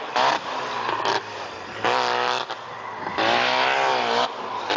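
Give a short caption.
1984 Mazda RX-7's carbureted 12A rotary engine with an open header, loud, revving up and falling back again and again as the car accelerates and lifts between cones on an autocross course.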